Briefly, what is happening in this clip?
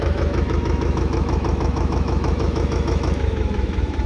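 Pasquali compact tractor's engine running loudly with a steady, rapid pulse.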